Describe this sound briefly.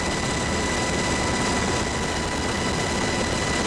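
Helicopter in steady cruising flight: a constant engine and rotor noise with a high, steady whine over it.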